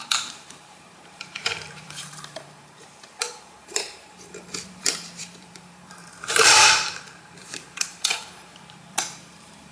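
Printing mechanism of a Monforts industrial counter being worked by hand: light metal clicks from the lever and card slot, then one loud clack about six and a half seconds in as the print stroke drives the hammer against the card, ribbon and number wheels.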